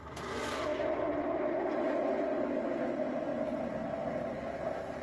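Espresso machine steam wand opening about half a second in with a sharp burst of hiss, then a steady loud hiss as it steams and froths milk in a steel pitcher for a cappuccino.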